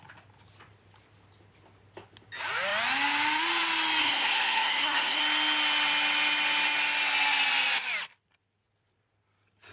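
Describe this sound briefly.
Cordless drill-driver driving a stainless-steel decking screw into a wooden board: after a few light clicks of handling.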